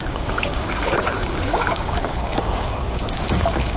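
Kayak moving off across the water: small splashes and drips with scattered light clicks and knocks, over a low rumble of wind.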